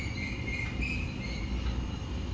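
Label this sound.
ambience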